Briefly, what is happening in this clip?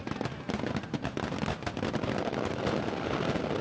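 A massed barrage of aerial fireworks shells bursting together.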